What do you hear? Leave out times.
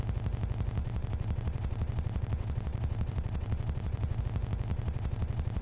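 Helicopter rotor blades chopping in a fast, steady beat over a heavy low rumble.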